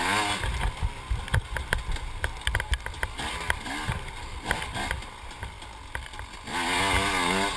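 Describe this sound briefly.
Dirt bike engine revving up and down over and over, its pitch rising and falling with the throttle, over a steady rumble from the ride.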